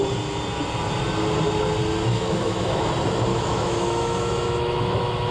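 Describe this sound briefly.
Keio 7000 series electric train heard from on board, accelerating.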